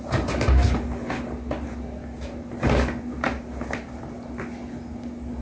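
A kitten moving about inside a paper bag: the paper crinkles and rustles, with two dull bumps about half a second in and again about two and a half seconds in.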